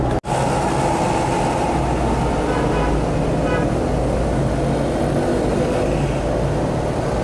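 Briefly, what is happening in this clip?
Steady, distant city traffic noise with a low rumble.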